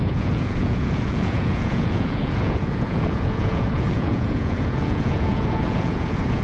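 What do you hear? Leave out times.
Loud, steady rumbling noise of a vehicle in motion.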